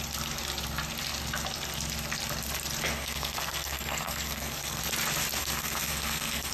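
Prawn crackers deep-frying in hot oil in a pan: a steady sizzle with many small crackles as the dried discs puff up. The quick puffing shows the oil is hot enough.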